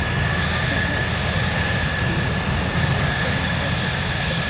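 JASDF F-4 Phantom II's twin J79 turbojet engines running at taxi power: a steady jet roar with a constant high whine.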